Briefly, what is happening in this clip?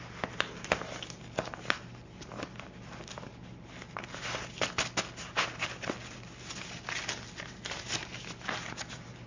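Crisp US paper banknotes ($50 and $20 bills) being handled and flipped, crinkling and rustling with many sharp little crackles that come in spells, swelling and easing.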